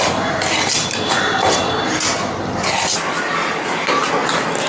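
A metal spoon stirring dry rice flour in a stainless steel bowl: faint, irregular scrapes and light scratches of the spoon through the flour and against the bowl.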